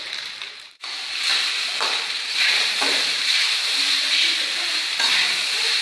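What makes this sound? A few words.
frying food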